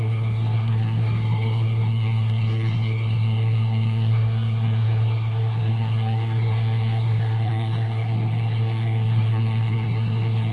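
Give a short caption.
New Holland 1545 rice combine harvester running steadily as it cuts and threshes rice: its engine and machinery hold a constant, unchanging pitch.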